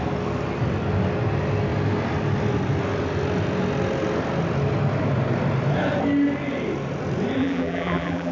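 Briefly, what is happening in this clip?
Vehicle engines running steadily with a low rumble.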